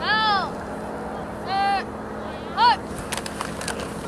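A young player's voice shouting three high-pitched calls, the snap count at the line of scrimmage, with the last one short and sharp. Scattered short clacks follow near the end as players start to hit.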